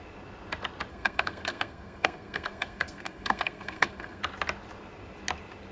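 Typing on a Toshiba T3200SX laptop keyboard: about twenty quick key clacks in irregular bursts as a DOS command is keyed in, with a last lone keystroke near the end.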